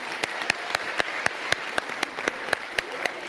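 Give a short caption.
Audience applauding.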